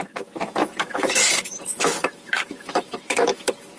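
Small metal carburetor parts being handled: an irregular string of light clicks and clinks, with a short rustling scrape about one and a half seconds in.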